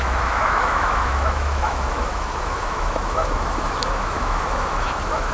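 Steady background noise with a low hum underneath and a few faint ticks.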